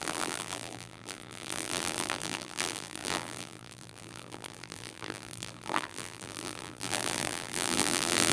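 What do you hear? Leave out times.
Paper banknotes rustling and a thin black plastic bin bag crinkling as hands shuffle through loose bundles of cash.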